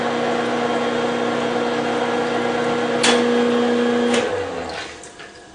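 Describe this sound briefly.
Milling machine cutting a gear under flood coolant, running with a steady hum.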